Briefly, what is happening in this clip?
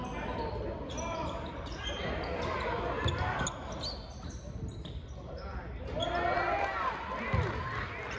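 Basketball game play in a gymnasium: voices calling out and talking over the ball being dribbled, with a few sharp thuds, all echoing in the hall.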